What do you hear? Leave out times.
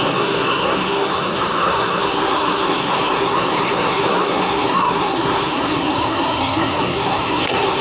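Steady hum of an aquarium pump running.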